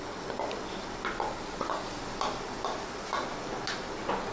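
Chopped bitter gourd pieces tipped from a bowl into a kadai of masala, making a string of light, irregular taps and clicks as they drop into the pan.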